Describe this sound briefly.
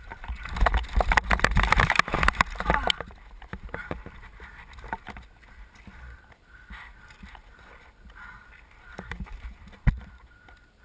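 Mountain bike clattering and rattling over a loose, rocky dirt trail, heard from a helmet-mounted camera with wind on the microphone.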